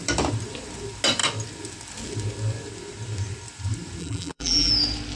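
A metal spatula clicking and scraping against a kadai as a paratha is pressed and turned, over a faint sizzle of frying. Near the end the sound breaks off, and a short falling chirp follows.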